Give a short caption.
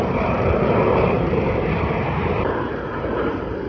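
Jet aircraft flying overhead at a distance, its engines giving a steady, loud rushing noise.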